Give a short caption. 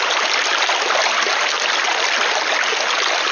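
Steady trickle of running water from a nano reef aquarium's circulation.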